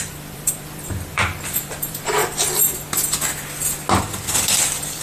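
A few scattered knocks and clinks of a spoon against a glass mixing bowl as butter is spooned in, the sharpest about four seconds in.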